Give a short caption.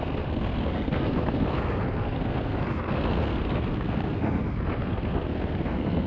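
Steady wind rush on the microphone of a moving Honda Forza 350 scooter, mixed with the scooter's single-cylinder engine and tyre noise at an even cruising speed.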